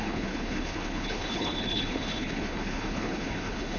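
Steady low car engine and road rumble picked up by a dashcam inside the car. A faint high-pitched beep starts a little over a second in and lasts about a second.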